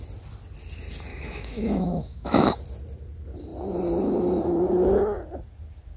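Low animal vocalisations: a short low call about two seconds in, a sharp breathy burst just after it, then a longer, steady low call lasting about a second and a half.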